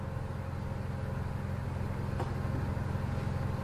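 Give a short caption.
A steady low motor hum, with a few faint ticks.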